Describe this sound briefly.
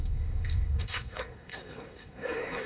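Rapid small metallic clicks and rattles from an old steel road bike's headset and fork being worked loose by hand.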